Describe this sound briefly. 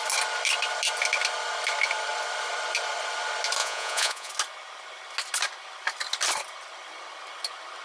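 Kitchen handling sounds: chopsticks clinking against a small glass bowl while stirring.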